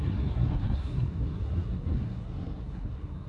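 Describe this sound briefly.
Wind buffeting the microphone of a camera mounted on a moving road bicycle, a heavy low rumble that swells and eases throughout.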